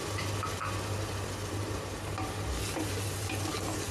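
Wooden spatula stirring and scraping a spice masala frying in an aluminium pressure cooker, with a steady sizzle and a few short knocks of the spatula against the pot. A little water has just been added to the masala while it fries.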